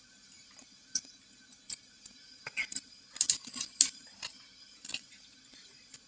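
Cat eating from a dish: faint, irregular clicks and crunches of chewing, coming thickest about halfway through.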